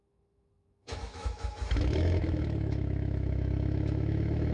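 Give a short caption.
Mitsubishi Lancer Evolution X's turbocharged 2.0-litre four-cylinder cold-started through a Tomei Expreme Ti titanium exhaust. After a few faint clicks.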